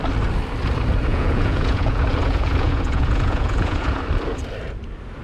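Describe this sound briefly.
Loud, steady rushing wind noise on the microphone over a low, even motor drone.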